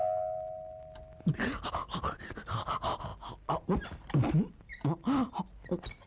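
A single held ringing tone fades away over the first second and a half. Then a quick run of short vocal sounds, rising and falling in pitch, goes on for the rest of the time.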